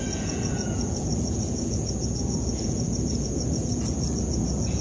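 Crickets chirping: a steady, high-pitched trill of evenly spaced rapid pulses.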